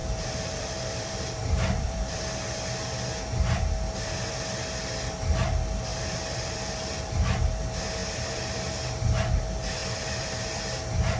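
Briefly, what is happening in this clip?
CNC lathe thread-cutting on a spinning metal bar with a single-point threading tool.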